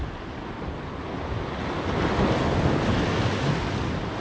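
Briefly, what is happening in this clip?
Sea waves washing and splashing against jetty rocks, with wind on the microphone.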